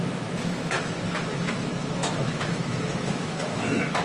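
Scattered sharp clicks at irregular intervals, about eight in four seconds, over a steady low room hum.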